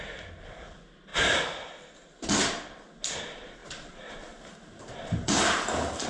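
Sharp bangs echoing in a bare room: three spaced about a second apart, then the loudest near the end with a long echo, from an airsoft grenade going off.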